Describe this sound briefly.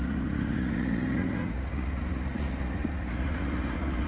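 Triumph Tiger 900's three-cylinder engine through a Scorpion aftermarket exhaust, heard from the saddle as the bike accelerates.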